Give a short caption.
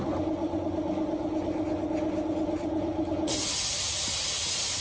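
A workshop machine runs with a steady hum.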